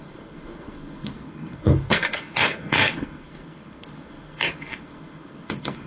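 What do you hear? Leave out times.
Small metal and plastic airsoft rifle parts clicking and knocking as a VSR-10 hop-up chamber is fitted together by hand.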